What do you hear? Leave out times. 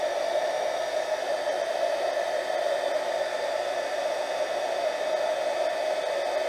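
Embossing heat gun running: a steady blowing hum with no change in pitch as it melts black embossing powder on a puzzle piece.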